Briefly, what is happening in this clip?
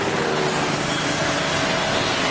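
Road traffic with several vehicle horn toots, mixed with the steady roar of a Boeing 777-300's twin jet engines at takeoff power as it rolls and climbs out.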